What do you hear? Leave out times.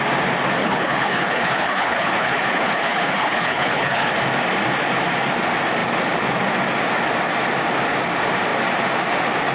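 Heavy thunderstorm downpour.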